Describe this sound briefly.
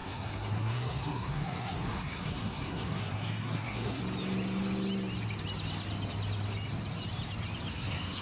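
Huge flock of birds on power lines and in flight, a dense din of many overlapping chirps and squeaks.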